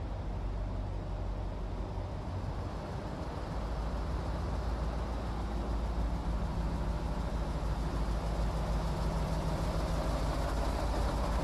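Diesel engine of a MAN KAT 6x6 truck, a Deutz V8, running at low speed as the truck approaches, the deep rumble growing steadily louder as it draws near and passes close by.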